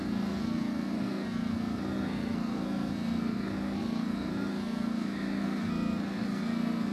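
A motor vehicle engine running at a steady pace, a constant low hum with no change in speed.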